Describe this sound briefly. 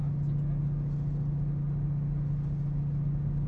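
Lamborghini's engine droning steadily while cruising, heard from inside the cabin, with road noise underneath.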